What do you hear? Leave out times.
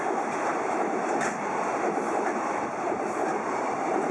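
EF65 electric locomotive and its long train of container flatcars passing close at speed.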